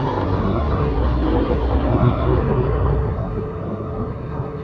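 Road traffic: a motor vehicle passing, its engine hum and road noise loud at first, then fading after about three and a half seconds.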